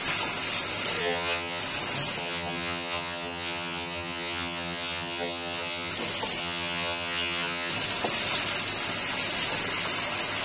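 Chilli-garlic and ginger paste frying in hot oil in a kadai as it is stirred: a steady high sizzle with frequent small crackles and pops.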